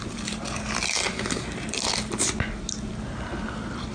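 A man biting into and chewing a deep-fried avocado slice, with a few faint crunches, the loudest about a second in.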